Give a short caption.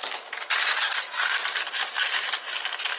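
Paper banknotes and a paper envelope being handled while the cash is counted.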